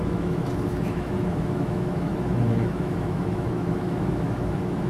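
Steady low background hum with faint steady tones, no distinct clicks or snaps.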